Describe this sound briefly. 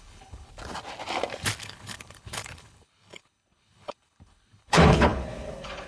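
Footsteps crunching spilled popcorn on a carpeted floor, a dense crackle of small sharp cracks.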